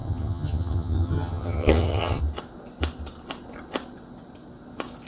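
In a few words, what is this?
chewing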